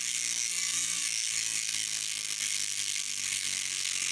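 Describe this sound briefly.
Hope Pro 4 rear hub with an 88-notch engagement ratchet, freewheeling: the pawls click against the ring so fast that they make a loud, dense buzz.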